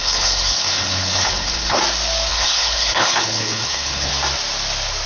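Shredded cabbage with sausage pieces sizzling in a kazan while a spatula stirs it, with a steady hiss under a few scrapes and knocks of the spatula against the pot, the loudest about three seconds in.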